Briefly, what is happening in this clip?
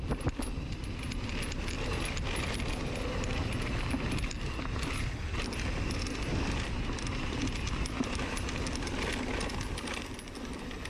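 Mountain bike riding over a rough dirt and rock trail: tyres crunching and bouncing, with the chain and frame clattering continuously over a low rumble.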